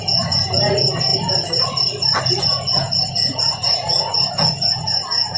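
Cricket chirping steadily, a faint high trill pulsing about four to five times a second, with faint pen-on-paper writing sounds beneath it.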